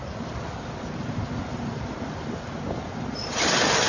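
Combine harvester with its draper header and feed drum running: a steady low rumble that turns suddenly louder and harsher about three and a half seconds in, with a hiss and rattle.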